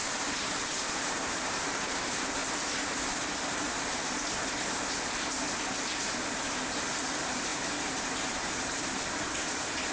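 Steady rain-like hiss with faint scattered ticks.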